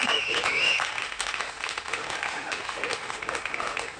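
Clapping and applause with a wavering high whistle in the first second, the claps thinning out as low voices talk.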